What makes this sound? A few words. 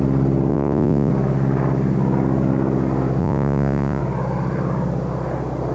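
aircraft engine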